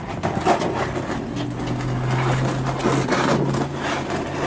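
A steady low motor hum with scattered clicks and knocks over it.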